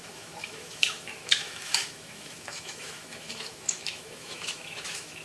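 Eating sounds: a metal fork picking at food in a styrofoam takeout container, with chewing, giving a handful of sharp little clicks over a quiet background.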